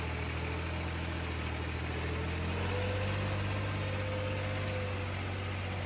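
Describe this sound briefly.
New Holland 3630 tractor's diesel engine running steadily under load while puddling a flooded paddy field on monster tyres, with mud and water churning around the tyres.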